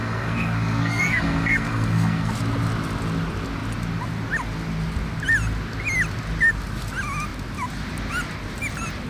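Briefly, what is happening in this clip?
A three-week-old Shiba Inu puppy whimpering in faint, short, high squeaks that come in scattered clusters.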